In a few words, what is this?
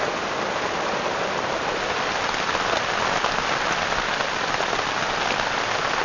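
rain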